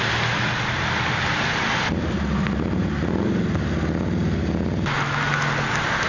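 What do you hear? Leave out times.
Road traffic: vehicle engines running with tyre and road noise, the mix changing abruptly several times as the shots change.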